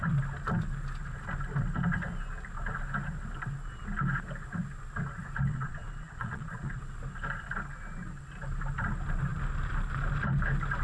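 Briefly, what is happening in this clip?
Small fishing boat rocking on choppy water: a steady low rumble with frequent irregular knocks and slaps of water against the hull.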